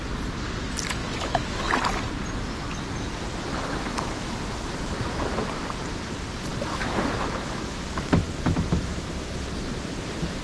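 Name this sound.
kayak paddle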